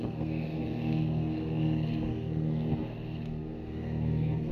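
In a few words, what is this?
outboard motor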